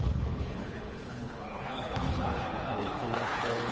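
A basketball bouncing on a hardwood court, a sharp thud just after the start, over the steady talk of spectators in a sports hall; the crowd noise swells near the end.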